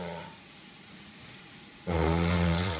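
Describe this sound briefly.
Kitamura HX400G horizontal machining center face milling 1045 cold-finished steel with a 2-inch five-insert shell mill at 1000 RPM: a loud, steady low drone while the cutter is in the steel.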